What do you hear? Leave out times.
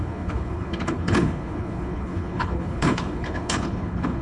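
9/16 in. steel wrench clicking and clinking against hex nuts, in short, irregular strokes, as the nuts on a clamp's bolts are snugged down a little at a time to even pressure.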